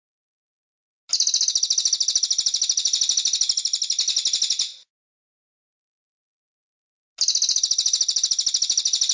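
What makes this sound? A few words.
crested shrikejay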